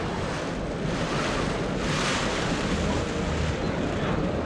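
Steady background noise of a busy exhibition hall, visitors' crowd hubbub and hall ventilation, with a brief louder rustling rush about two seconds in.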